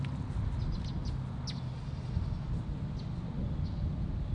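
Small birds giving short, high chirps now and then over a low, steady outdoor rumble.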